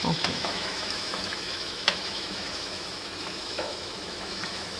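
Goat trotters in masala sizzling steadily in a wok as yogurt is stirred through with a wooden spatula, with a few sharp knocks of the spatula against the pan, the loudest about two seconds in.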